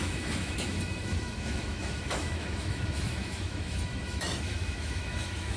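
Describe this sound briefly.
Freight train's tank and covered hopper cars rolling past: a steady heavy rumble of steel wheels on rail.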